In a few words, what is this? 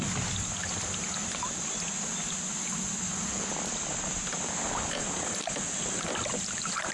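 water splash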